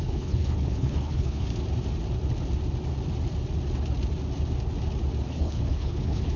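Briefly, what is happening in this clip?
Steady low rumble of a car driving at highway speed on a wet road, heard from inside the cabin: engine and tyre noise with no sharp knocks or changes.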